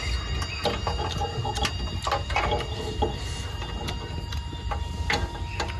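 Scattered, irregular clicks and crackles as a scorpion is roasted in the flame of a portable gas stove, held in metal tongs, over a faint steady background with thin high tones.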